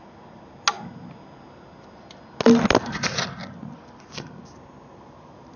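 Handling noises as cat food is set down on concrete: a single sharp click, then about a second of loud rustling clicks and knocks, and one more click near the end.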